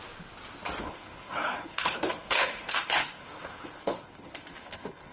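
Break-barrel air rifle being handled: a string of sharp mechanical clicks and knocks, the loudest about two seconds in.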